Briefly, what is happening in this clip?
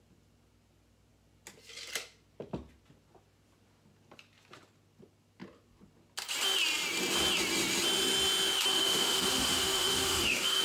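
A few light clicks and rattles of handling.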